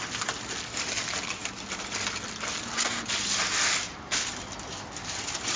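Aluminium foil crinkling and crackling as hands fold and press it around a rainbow trout, with a brief lull about three and a half seconds in.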